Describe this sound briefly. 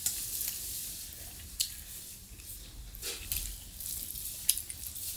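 Wet squishing and sticky clicks of rice and chicken curry being mixed and kneaded by hand in a steel bowl, with mouth chewing and lip smacks. Many short sharp smacks come irregularly.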